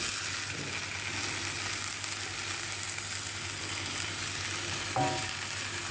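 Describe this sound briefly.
Onions frying in ghee in a dark steel pan.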